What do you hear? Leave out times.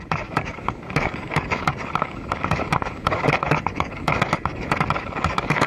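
Rapid, irregular clattering and knocking from a full-suspension mountain bike and its mounted camera shaking over a bumpy grass and dirt trail.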